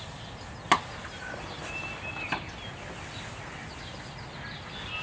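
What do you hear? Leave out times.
Pond-side ambience of birds giving short repeated chirps.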